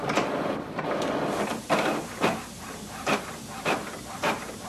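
HP OfficeJet Pro 9135e inkjet all-in-one running a copy job: the mechanism whirs, broken by a short swish or click roughly every half second as the paper feeds and the print carriage moves.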